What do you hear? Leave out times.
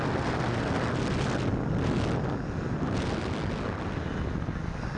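S650 hexacopter's motors and propellers buzzing, heard from a camera mounted on the craft, mixed with a heavy rush of air over the microphone.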